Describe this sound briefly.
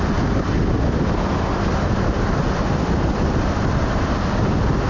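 Motorcycle cruising at a steady highway speed: wind rushing over the microphone, with engine and road noise underneath.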